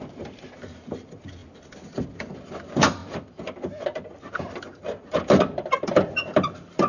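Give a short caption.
Door latch assembly and window channel being worked into place inside a Ford F-150's door by a gloved hand: irregular clicks, knocks and rubbing of metal and plastic parts, with a few louder knocks.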